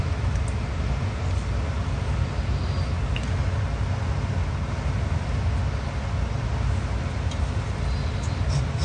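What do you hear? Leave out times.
Steady low background hum.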